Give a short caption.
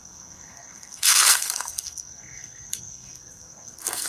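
Footsteps crunching through dry fallen leaves and twigs, coming irregularly.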